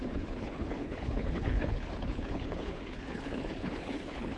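Mountain bike rolling over a rough trail: continuous rattling and crunching from the tyres and bike, over a steady low rumble.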